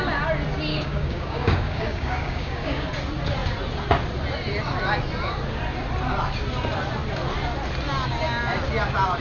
民享街, Banqiao Dist., New Taipei City - Traditional market
Traditional market, vendors peddling, traffic sound
New Taipei City, Taiwan, 25 August 2017, ~09:00